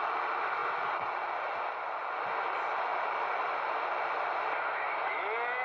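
CB radio receiver hissing with steady band static on an open channel. About five seconds in, a brief warbling whistle of a distant signal rises and falls through the static.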